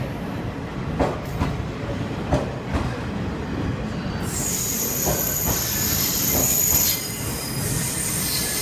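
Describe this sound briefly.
Blue JR 24-series sleeper coaches pulling out of the station past the platform, wheels rumbling and knocking over the rail joints.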